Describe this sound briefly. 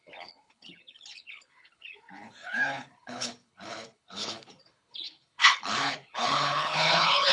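Domestic geese honking.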